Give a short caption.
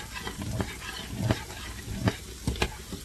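Diced beef steak and garlic sizzling as they brown in a skillet, with a utensil stirring and knocking against the pan.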